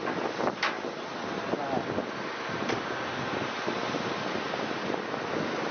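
Hitachi Zaxis 200 excavators' diesel engines running steadily as they dig and load dump trucks, with wind buffeting the microphone. A couple of sharp knocks, about one second and two and a half seconds in.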